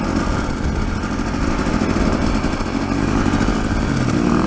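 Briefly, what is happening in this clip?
Dirt bike engine running on a trail ride, its pitch rising and falling with throttle and gear changes.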